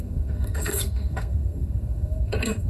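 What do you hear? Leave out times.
Small metal parts clicking and clinking as they are handled and set down on a wooden workbench: a dozen or so sharp, scattered clicks over a low steady hum.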